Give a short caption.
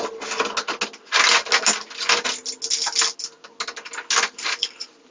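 Metal parts of a rifle sighting rest being handled and fitted together by hand: irregular clicks, clinks and scrapes of steel plates, bolts and tools against each other and on the table.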